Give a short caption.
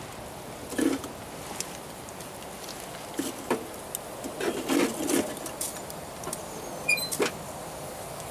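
Metal clanks and knocks from a homemade ammo-box wood stove as its round door is opened, firewood is pushed in and the door is shut and latched.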